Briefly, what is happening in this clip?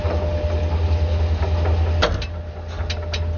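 Classic ASEA traction elevator car travelling in its shaft: a steady low hum with a faint steady whine.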